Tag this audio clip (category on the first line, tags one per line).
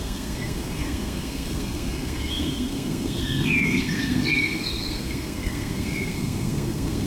Soundscapes > Nature
field-recording
sound-installation
artistic-intervention
modified-soundscape
alice-holt-forest
phenological-recording
raspberry-pi
data-to-sound
soundscape
Dendrophone
natural-soundscape
weather-data
nature